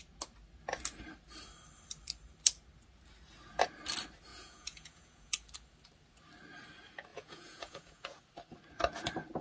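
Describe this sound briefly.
Plastic LEGO bricks clicking and clattering on a wooden table as pieces are picked from a pile and pressed onto a baseplate: scattered sharp clicks with short gaps between them.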